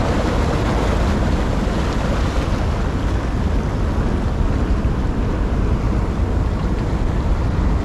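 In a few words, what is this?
ocean surf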